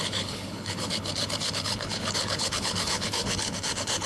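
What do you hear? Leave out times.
Black summer truffle being grated on a flat stainless-steel hand grater.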